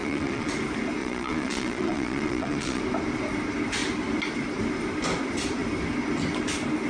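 Steady low rumbling hum with a faint high whine over it, broken by a few light clicks and taps.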